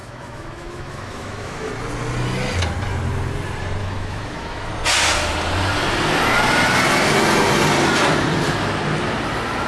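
Street traffic: a vehicle engine's low rumble builds over the first few seconds, and a loud hiss starts suddenly about five seconds in and lasts about three seconds.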